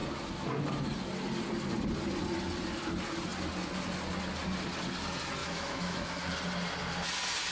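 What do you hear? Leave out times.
Steam locomotive at work.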